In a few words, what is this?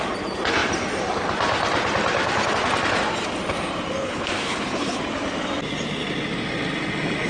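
engine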